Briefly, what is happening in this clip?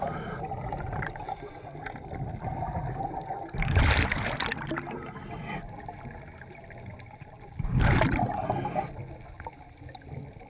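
Scuba regulator exhalations heard underwater.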